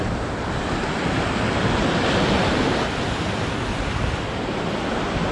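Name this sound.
ocean waves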